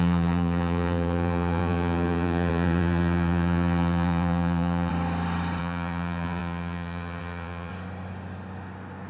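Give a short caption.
The diesel engine of a 1986 Peterbilt 310 front-load garbage truck runs as the truck approaches.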